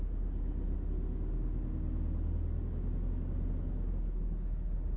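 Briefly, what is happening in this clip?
Semi-trailer truck on the move: steady low engine and road rumble.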